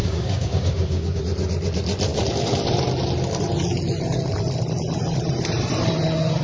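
A motor vehicle engine running at a steady speed, its pitch stepping up about five and a half seconds in.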